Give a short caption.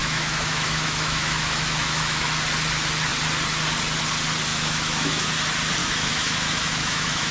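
Water churning and splashing in a live-fish holding tank over the steady hum of its circulation pump.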